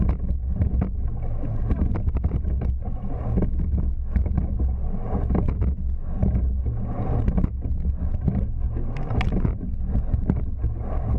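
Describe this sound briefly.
Racing rowing shell under way, heard from a camera mounted on the boat: a steady rumble of wind on the microphone and rushing water, with repeated knocks from the oars and rigging as the crew rows.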